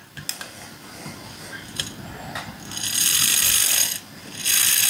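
Brass wheels of an unoiled antique Ansonia clock movement being turned and rocked by hand: a few faint clicks, then two short spells of light whirring rattle from the gear teeth, starting about three seconds in.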